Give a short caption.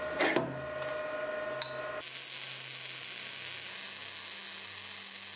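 MIG welder arc crackling on a steel-tube go-kart frame in two runs.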